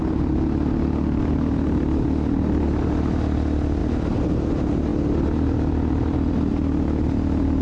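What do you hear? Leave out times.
Yamaha Raptor 700 ATV's single-cylinder four-stroke engine running under way at a fairly steady speed.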